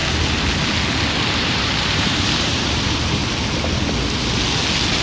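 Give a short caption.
Ground-level fountain jets splashing onto stone paving.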